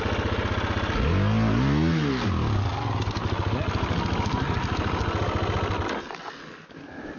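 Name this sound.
dirt bike engine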